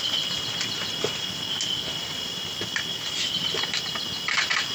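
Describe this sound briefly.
Crickets and other night insects chirring steadily and faintly, broken by two bursts of sharp crackling and rustling clicks as a campfire is tended by hand.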